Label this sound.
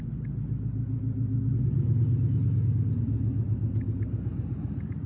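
engine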